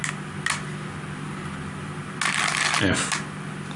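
Plastic clicks of a Helicopter Cube puzzle being turned by hand: two single clicks in the first second, then a quick run of clicks about two and a half seconds in as an edge is rotated.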